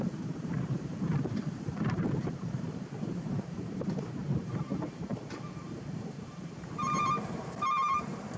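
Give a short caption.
Heavy truck's diesel engine running as it pulls a loaded flatbed along a dirt road, with wind buffeting the microphone.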